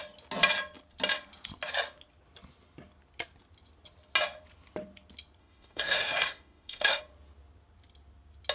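Metal tongs clinking and scraping against a cast-iron skillet while lifting saucy rice cakes and noodles: a series of separate strokes, with a longer scrape about six seconds in.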